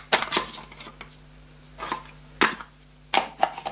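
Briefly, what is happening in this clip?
Hard plastic parts of a cordless handheld vacuum cleaner being handled, knocked and clicked together, with some rustling of plastic packaging. Under the irregular clicks there is a faint steady hum.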